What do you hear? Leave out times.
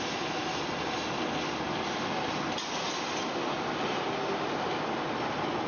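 Automatic steel mesh welding line running: a dense, steady mechanical clatter and hiss from the line-wire feed, welding heads and mesh traction.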